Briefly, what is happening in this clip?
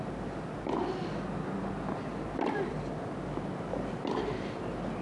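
Tennis rally on a hard court.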